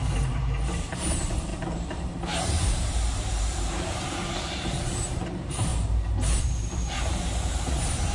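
The volcano attraction's flame jets firing in repeated blasts: a loud rushing noise that cuts off and starts again several times over a deep steady rumble.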